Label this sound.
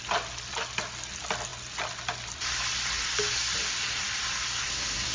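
frying bacon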